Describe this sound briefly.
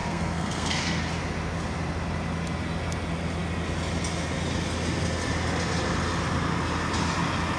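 DAF XF lorry's diesel engine running steadily at low speed as it hauls a fairground ride trailer past.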